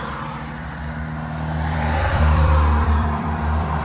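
A motor vehicle's engine running with a steady low rumble, swelling louder about halfway through.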